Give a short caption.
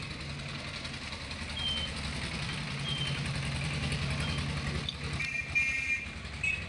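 Plastic toy dominoes clicking and clattering as they are handled and pushed into the red plastic cartridge of a toy domino train set.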